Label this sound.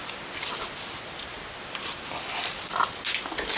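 engine parts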